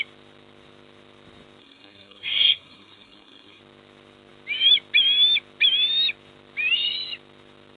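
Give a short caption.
Eastern osprey giving short, rising whistled calls, seven in all, in irregular groups.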